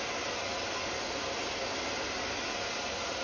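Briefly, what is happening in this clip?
Handheld hair dryer running with a steady, even rush of air.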